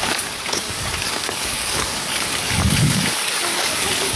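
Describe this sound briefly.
Glacier meltwater running and dripping at the ice front and cave mouth: a steady rush of water.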